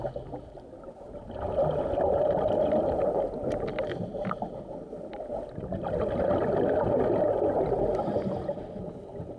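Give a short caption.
Scuba diver breathing through a regulator underwater.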